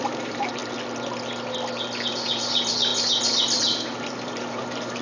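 A songbird singing a rapid series of short, high repeated notes for about two seconds, starting about one and a half seconds in, over a steady low hum and faint noise.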